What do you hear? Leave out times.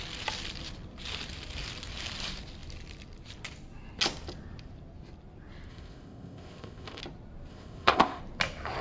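Hands handling a small cardboard product box on a wooden tabletop: rustling and scraping with several sharp taps and knocks.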